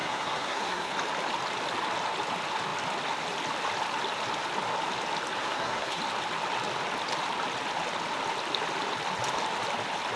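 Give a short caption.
Forest stream running over rocks: a steady, unbroken rush of water.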